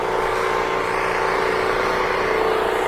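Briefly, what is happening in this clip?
3,200-watt portable gasoline generator running steadily under the load of an electric submersible pump, which is pumping water out through its discharge hose.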